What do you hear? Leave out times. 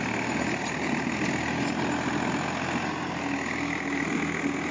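Diesel tractor engine running steadily.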